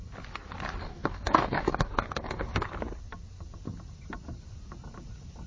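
Knocking, clattering and splashing around a fishing kayak as gear is handled, lasting about three seconds, followed by scattered light ticks of water dripping from the paddle blade onto the water.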